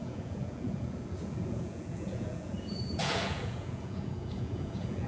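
Steady low workshop background rumble, with one brief sharp noise about three seconds in.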